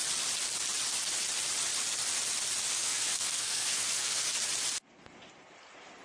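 Heavy rain pouring down, a dense steady hiss. About four and a half seconds in it cuts off suddenly and gives way to quieter, duller rain.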